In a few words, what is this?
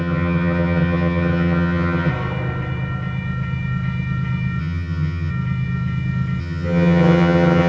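train horn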